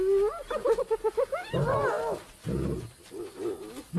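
Hyenas at a kill calling in quick, high chattering giggles and rising and falling whoops, then a male lion's roar starting loudly about four seconds in.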